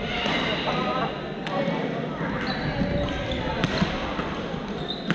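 Badminton racquets striking a shuttlecock, sharp hits a second or two apart, over the chatter of many players echoing in a large sports hall.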